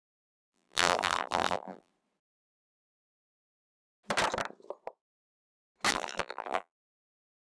Sound effects > Natural elements and explosions
rock impact sounds distorted 01032026
sounds of rock stone destoryed sounds or impact sounds. I used audaciity with distortion effects applied.